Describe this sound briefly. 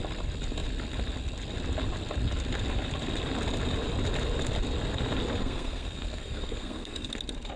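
Mountain bike ridden down a rough dirt trail.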